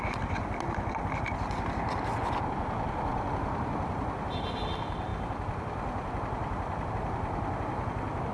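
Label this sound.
scooter engine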